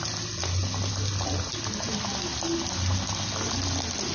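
Egg-and-flour-coated chicken pieces deep-frying in hot oil, a steady sizzle dotted with quick crackling pops.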